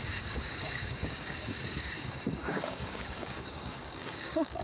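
Boat motor running steadily.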